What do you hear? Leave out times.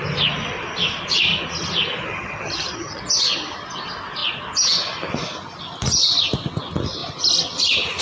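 Small birds chirping again and again outdoors.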